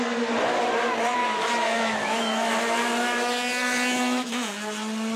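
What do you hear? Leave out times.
Race car engines at full throttle, revving hard up through the gears, the pitch climbing and dropping back at each gear change; several cars pass in turn.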